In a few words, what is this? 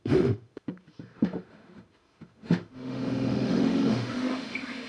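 file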